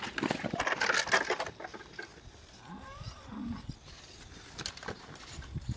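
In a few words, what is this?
hide skinning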